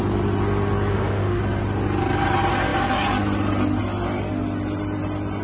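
A small ride-on double-drum asphalt roller's diesel engine runs steadily up close as it rolls across fresh blacktop, mixed with the engines of the paving machinery. There is a brief swell of louder, hissier noise a couple of seconds in.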